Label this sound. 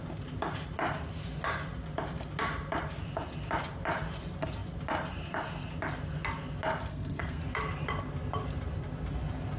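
wooden spoon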